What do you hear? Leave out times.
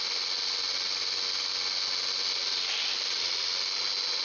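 Land Rover engine running as it drives along a wet woodland track, heard from a camera mounted outside on the bonnet, with wind rushing on the microphone.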